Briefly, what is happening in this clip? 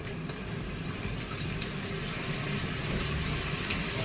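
Spring rolls deep-frying in hot oil: a steady sizzle.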